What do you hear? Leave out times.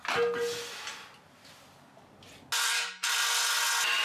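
Irregular scraping, knocking and shuffling of hands and tools working on a removed manual gearbox.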